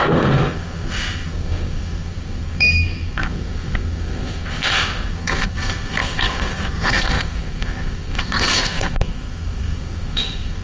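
Small metal and plastic fittings clinking and knocking as they are handled and sorted, with scattered rattles and clicks and one sharper click about nine seconds in.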